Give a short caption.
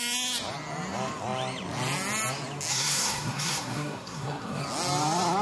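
Radio-controlled 2WD off-road buggies racing past, their electric motors whining in pitch that rises and falls as they accelerate and brake, louder and softer as they pass by.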